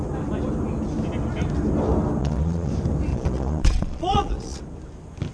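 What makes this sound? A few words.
football players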